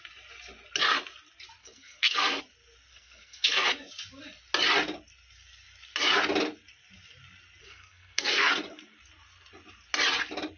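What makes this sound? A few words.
spatula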